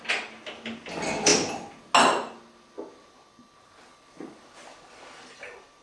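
Kitchen clatter as a dishwasher door is opened and its racks and dishes are handled: a burst of knocks and clunks with the loudest clunk a little over one and a half seconds in, then a few lighter, spaced-out knocks.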